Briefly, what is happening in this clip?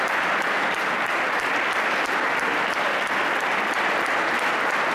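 Audience applauding, a long, steady round of clapping at an even level.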